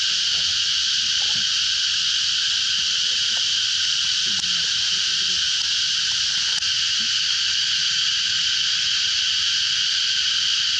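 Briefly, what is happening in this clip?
Steady, unbroken insect chorus: a dense high-pitched hum that holds one level throughout.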